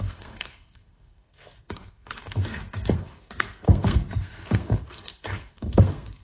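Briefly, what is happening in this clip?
Hands squeezing and pressing a large mass of glossy slime, which gives off irregular wet pops and clicks in quick clusters, with brief quieter pauses between handfuls.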